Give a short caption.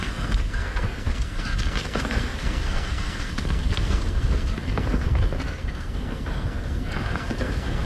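Hardtail mountain bike descending a dirt singletrack: tyres rolling over dirt and leaves, the bike rattling over rough ground, with wind on the microphone.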